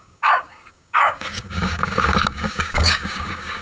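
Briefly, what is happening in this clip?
Staffordshire Bull Terrier barking three short times in quick succession, the last bark falling in pitch.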